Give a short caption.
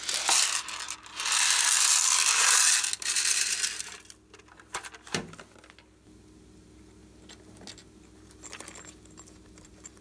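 Small hard plastic beads rattling and pouring in a plastic box in several loud bursts, with a few sharp plastic clicks.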